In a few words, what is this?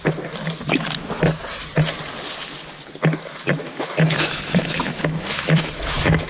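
knocks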